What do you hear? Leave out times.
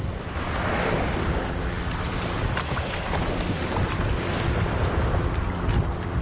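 Small waves breaking and washing around a kayak in the shore break, with heavy wind buffeting the microphone.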